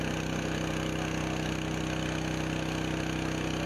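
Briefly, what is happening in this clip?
Small petrol engine of a portable fire motor pump running steadily under load.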